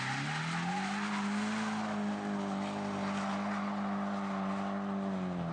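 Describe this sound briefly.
Nissan S14 drifting.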